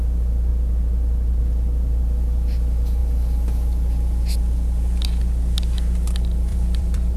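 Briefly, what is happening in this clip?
Volvo V70 2.4 D5 five-cylinder turbodiesel idling steadily, heard from inside the cabin as a constant low hum.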